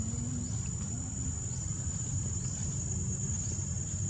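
Insects in the forest keep up one steady, high-pitched drone, with faint short rising chirps about once a second, over a low steady rumble.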